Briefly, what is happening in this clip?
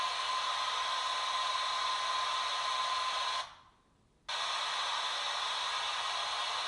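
Steady hiss of static.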